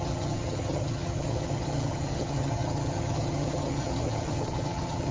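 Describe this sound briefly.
BMW R1200GS's flat-twin boxer engine running while riding along, its pitch rising and falling slightly with the throttle, over a steady rush of wind and road noise.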